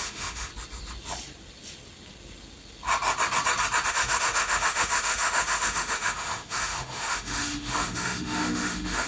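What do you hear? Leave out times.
Pencil scratching on paper in quick, repeated shading strokes.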